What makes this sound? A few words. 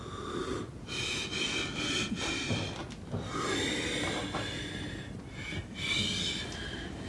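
breathing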